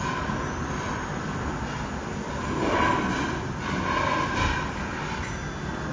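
Free-improvised experimental noise performance: a dense, grainy drone of rubbing and scraping textures that swells louder twice in the middle and again at the end, with a faint high tone slowly rising through the first few seconds.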